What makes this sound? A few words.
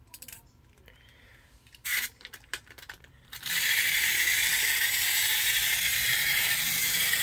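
wind-up toy train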